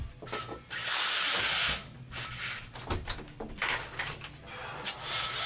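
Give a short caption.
Room window being slid open: two long scraping rushes, the first louder, with a few knocks between them.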